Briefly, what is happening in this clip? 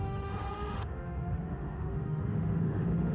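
Several Supercars V8 race cars going past one after another at racing speed, their engine notes overlapping and changing as each car arrives. The noise is loud throughout.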